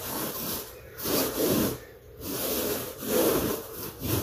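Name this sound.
scraper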